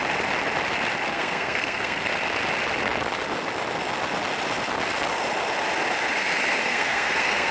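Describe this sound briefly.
Steady rush of freefall wind buffeting a skydiver's helmet-mounted camera, a constant roar of air noise with no break.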